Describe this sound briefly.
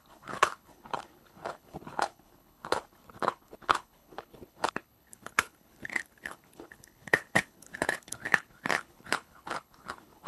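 Close-miked biting and chewing of a hard, crumbly white chunk.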